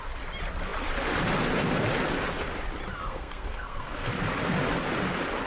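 Surf washing over a rocky shore, swelling loudest about one and a half seconds in, with birds calling in short rising and falling cries over it.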